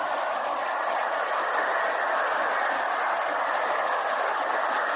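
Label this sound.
rain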